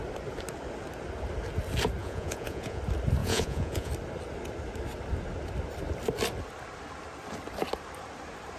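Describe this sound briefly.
Cleaver blade knocking on a wooden cutting board while slicing leek into strips.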